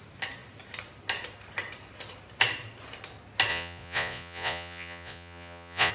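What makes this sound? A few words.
pump fitting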